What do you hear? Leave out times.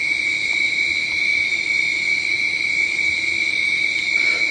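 Night insects trilling steadily at a high pitch, with a lower steady hum beneath.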